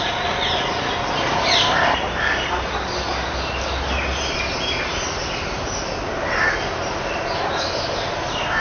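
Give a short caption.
Many short bird chirps and calls scattered throughout, over a light outdoor background.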